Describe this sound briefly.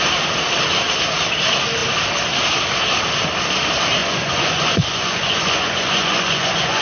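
Steady hiss of rain and water running along a flooded street.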